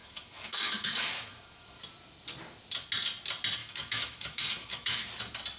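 Ratchet wrench clicking in quick runs of about four or five clicks a second while it is worked on a socket on the water pump shaft in the press. About half a second in there is one sharp snap with a short rasp.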